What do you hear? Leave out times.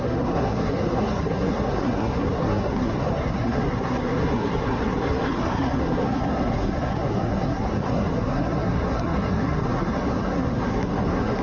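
Motorcycle engine running steadily at cruising speed, its note drifting slowly up and down, under a constant rush of wind.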